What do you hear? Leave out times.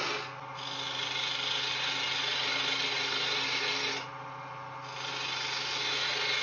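Wood lathe running, with a turning gouge cutting into the spinning wooden blank: a steady motor hum under a continuous rasping shaving noise.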